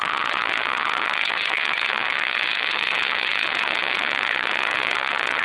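Steady rushing noise of wind and water aboard a sailing dinghy under way.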